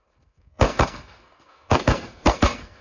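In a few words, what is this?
rifle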